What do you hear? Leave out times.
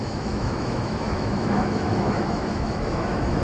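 Outdoor ambience of steady distant traffic hum.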